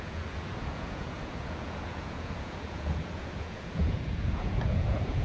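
Surf breaking on an ocean beach, with wind buffeting the microphone; the wind gusts stronger about four seconds in.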